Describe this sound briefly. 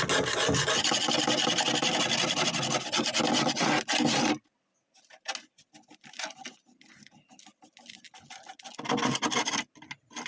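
A thin metal scraper rasping thick, flaking rust crust off a steel cleaver blade in quick, rough strokes, in several stretches that stop and start abruptly.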